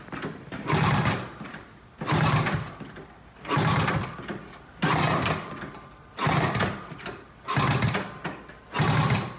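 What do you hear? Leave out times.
A freshly rebuilt Honda CT70's small single-cylinder four-stroke engine being kick-started over and over.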